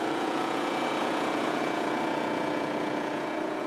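A 2023 KAMAZ 54901 truck tractor's diesel engine idling steadily and smoothly.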